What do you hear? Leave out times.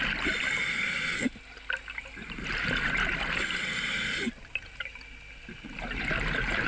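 Scuba diver breathing through a regulator underwater.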